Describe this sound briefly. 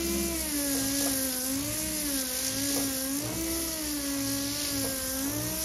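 Pneumatic "mud hog" sander with 80-grit paper running on a painted steel trunk lid, scuffing up the old paint. Its steady whine.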